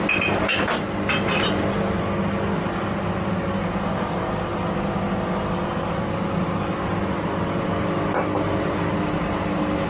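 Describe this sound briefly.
Glass jars clinking and knocking now and then as they are handled on a kitchen counter: a single clink, a few together, a quick run of clinks.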